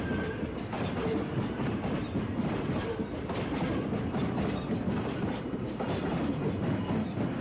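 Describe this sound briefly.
Container wagons of a freight train rolling past close by: a steady loud rumble of steel wheels on rail, clattering over the rail joints, with brief faint wheel squeals now and then.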